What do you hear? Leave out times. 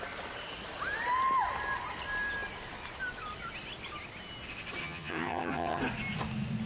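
Wild animal calls in a forest soundscape.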